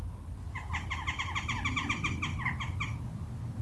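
A bird's rapid call: a quick run of short, evenly repeated notes, about seven a second, starting about a second in and lasting a little over two seconds.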